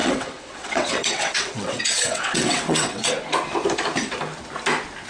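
Clamps being fitted and tightened to hold a steamed ash chair leg against a wooden bending form: irregular ratcheting clicks and knocks of metal on wood, the loudest knocks about a second in and near five seconds.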